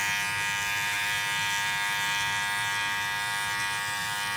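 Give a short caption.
Electric hair clippers running steadily with an even buzz.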